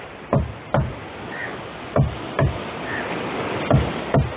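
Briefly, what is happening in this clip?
Hammer and chisel knocking at a damaged fibreglass boat hull: sharp knocks in short runs of two to four, with pauses between, over a steady outdoor hiss.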